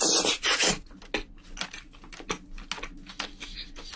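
Close-miked eating sounds: a loud slurping bite as a sauce-covered piece of braised seafood goes into the mouth in the first second, then a run of quick wet chewing clicks.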